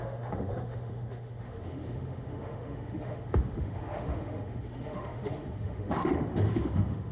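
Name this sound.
bowling pins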